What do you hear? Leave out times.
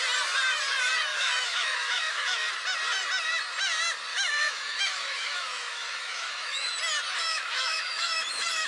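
Colony of black-tailed gulls calling without a break: many cat-like mewing cries overlap into a dense chorus.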